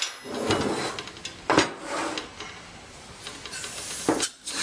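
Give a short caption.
Irregular metal clinks, knocks and scrapes as loose bolts and stainless steel parts of a powder sampler are handled and set down on a tabletop during disassembly.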